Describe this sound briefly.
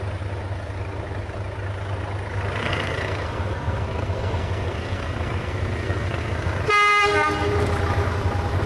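Diesel locomotive hauling coaches approaching and passing, its engine drone growing louder as it nears.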